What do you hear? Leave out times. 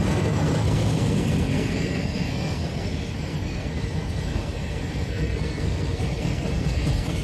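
CSX manifest freight train's cars rolling past: a steady rumble of steel wheels on rail with clickety-clack over the joints.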